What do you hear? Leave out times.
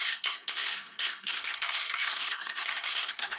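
Glass marbles rolling round the plastic funnels of a Galt marble run: a steady rolling whir broken by sharp clicks as marbles knock together and drop through the funnel holes.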